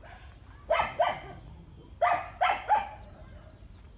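A dog barking: two barks about half a second in, then three more around the middle.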